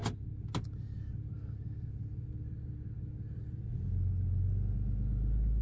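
Ram pickup's straight-piped Cummins diesel idling, heard from inside the cab, with two sharp clicks about half a second apart near the start. A little past three and a half seconds in, the engine's low rumble grows louder as the truck pulls away.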